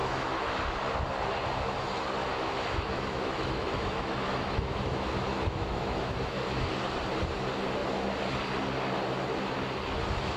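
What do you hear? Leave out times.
Bombardier DHC8-Q400's two Pratt & Whitney PW150A turboprop engines running at taxi power as the aircraft taxis. A steady propeller drone with a layered hum under a rushing whine.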